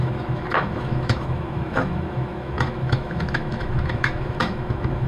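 Irregular light clicks and taps from hands working small wire ends into a controller's screw terminal block with a small screwdriver, about nine in all, the loudest about half a second in.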